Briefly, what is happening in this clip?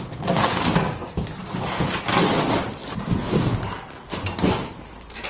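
Cardboard box being handled and torn open: rustling, scraping and ripping of cardboard in irregular bursts, with heavy thuds as the boxed drawer unit is set down and moved.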